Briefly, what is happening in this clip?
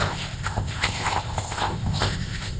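Hands working with craft materials: irregular scraping, rustling and small ticks and taps, over a low steady hum.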